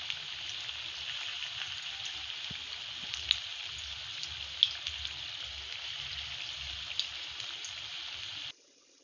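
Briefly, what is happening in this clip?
Battered chicken pakora pieces deep-frying in hot oil.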